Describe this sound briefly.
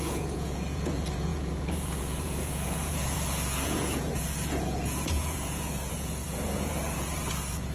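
Carpet extraction wand in hot-water ('steam') cleaning, drawing suction across the carpet as it is pushed in strokes: a steady low machine drone under a loud rushing hiss.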